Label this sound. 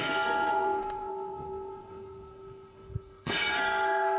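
revolver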